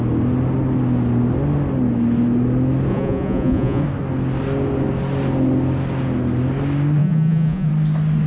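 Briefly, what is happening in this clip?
Jet ski engine running under way.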